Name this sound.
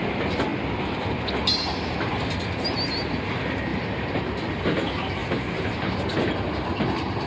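train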